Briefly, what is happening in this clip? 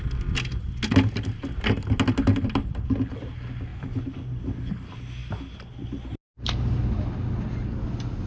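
A small herring flopping on wooden dock planks.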